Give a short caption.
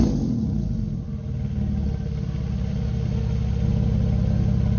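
2017 Porsche 911 Turbo's twin-turbo flat-six cold-starting.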